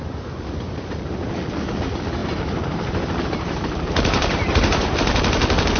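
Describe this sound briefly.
Action-film sound mix of a helicopter and automatic gunfire: a steady low rumble throughout.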